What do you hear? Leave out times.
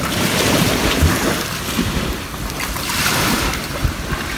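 Wood campfire burning, with irregular sharp crackles and pops over a steady rushing hiss.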